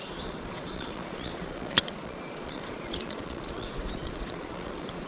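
Outdoor riverside ambience: a steady hiss of background noise with short bird chirps, and a single sharp click about two seconds in.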